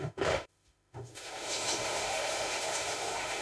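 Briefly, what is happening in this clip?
Water running into a stainless-steel kitchen sink, first as the Brita filter jug is emptied out. After two sharp knocks, the kitchen tap runs steadily into the jug's filter reservoir to flush the new cartridge.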